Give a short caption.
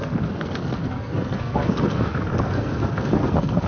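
Wind rushing over the microphone as a mountain bike rolls down a rocky gravel trail, with the tyres crunching and small irregular rattles and knocks from the bike over the stones.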